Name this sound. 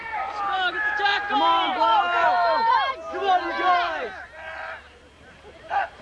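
whistle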